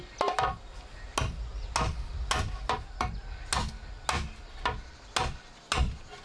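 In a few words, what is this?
wood chopping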